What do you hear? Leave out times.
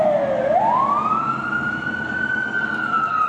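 Fire engine pulling away with its diesel engine running.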